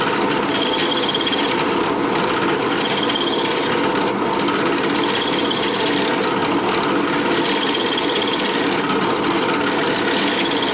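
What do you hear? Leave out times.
Drill press running, its twist bit cutting out the aluminum tube inside a tobacco pipe stummel.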